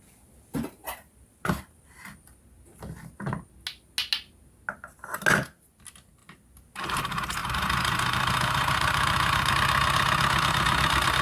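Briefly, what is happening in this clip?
Wooden play-food tomato being cut with a wooden toy knife and the pieces handled against plastic: scattered knocks and clicks.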